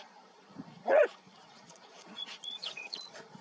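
A dog playing with another dog gives one loud play bark about a second in, with faint short high chirps later on.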